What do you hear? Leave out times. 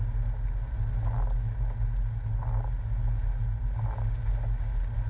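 Porsche 997 driving on a wet road, heard from inside the cabin as a steady low drone.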